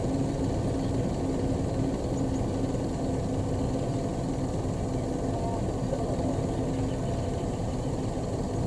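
Mercedes-Benz pigeon transport truck's diesel engine idling, a steady low rumble with a faint even hum.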